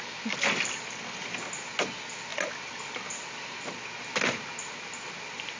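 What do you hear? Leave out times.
A small plastic cup dipping and splashing in a shallow tub of water, with scattered knocks of the cup against the plastic.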